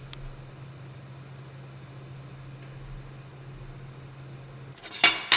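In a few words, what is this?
welding arc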